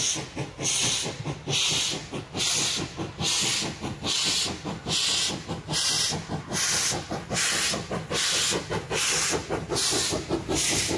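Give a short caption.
Goods wagons rolling past at close range with a steady low rumble of wheels on rail.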